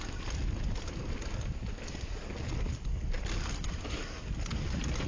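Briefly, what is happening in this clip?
Downhill mountain bike running fast down a dirt and gravel trail: tyres rumbling over the ground and the bike rattling and knocking over bumps and stones.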